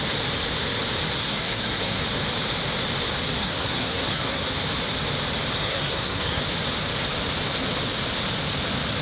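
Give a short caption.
Small waterfall pouring over rock into a pool, a loud steady rush of falling water.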